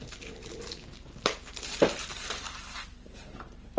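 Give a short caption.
Packaging of trading-card hobby boxes crinkling and tearing as it is unwrapped and opened by hand, with scattered sharp taps and knocks.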